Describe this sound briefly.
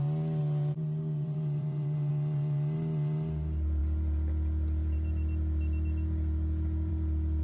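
BMW E30's engine starting.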